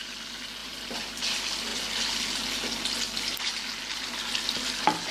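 Food frying in hot olive oil in a pan: a steady crackling sizzle that grows louder about one and a half seconds in, with a couple of light clicks near the end.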